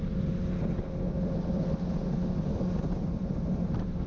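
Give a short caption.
Tiller-steered outboard motor running steadily at speed, with wind buffeting the microphone and water rushing past the hull.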